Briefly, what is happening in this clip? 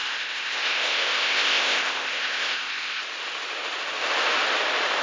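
Massed automatic gunfire: many machine guns firing at once in dense, near-continuous rapid shots that swell and ease.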